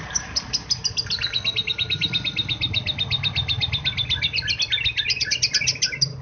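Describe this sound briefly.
Male lovebird chattering in long runs of fast, high chirps with short breaks.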